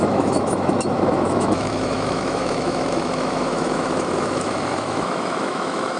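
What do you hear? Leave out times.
1976 John Deere 450-C crawler bulldozer's diesel engine running steadily as the machine works, pushing rock and earth along the road. The sound shifts abruptly in level and tone several times.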